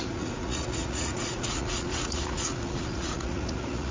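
Kitchen knife sawing through the crisp panko crust of a fried mahi-mahi piece on a wooden cutting board: a short knock as the blade goes in, then faint, repeated rasping strokes.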